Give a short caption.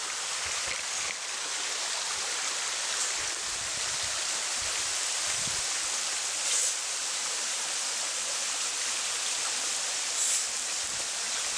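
Shallow stream running steadily over rocks, an even rush of water.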